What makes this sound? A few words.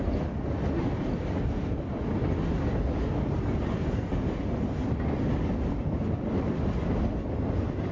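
freight train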